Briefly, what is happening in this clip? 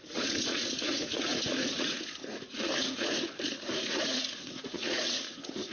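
Sliced bitter gourd being mixed with salt in a large stainless-steel bowl, the bowl tossed by its rim.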